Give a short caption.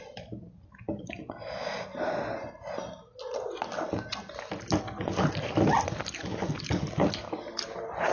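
Close-miked sounds of a person eating rice and fish curry by hand: chewing and wet mouth sounds, with fingers squishing and mixing rice on a plate in between. The sounds come irregularly, with a few louder smacks among them.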